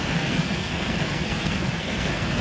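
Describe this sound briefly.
CFR LDH diesel-hydraulic locomotive passing at the head of a freight train of tank wagons.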